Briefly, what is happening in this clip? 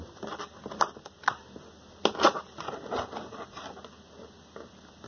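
Hands kneading and stretching sticky slime.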